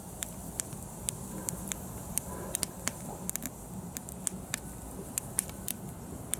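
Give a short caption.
Wood fire crackling, with irregular sharp pops and snaps over a steady low background.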